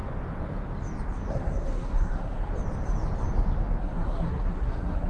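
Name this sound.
birds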